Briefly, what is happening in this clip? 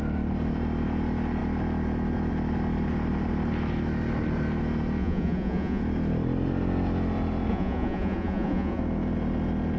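ATV engine running steadily as the machine is ridden along a trail.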